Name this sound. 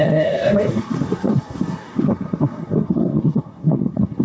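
held note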